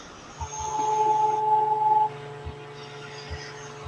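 Craft heat tool running briefly: a faint, steady motor hum lasting about a second and a half, starting about half a second in, with a few light knocks afterwards.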